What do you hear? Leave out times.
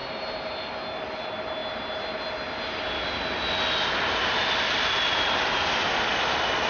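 UPS Boeing 757 freighter's twin jet engines during its landing rollout.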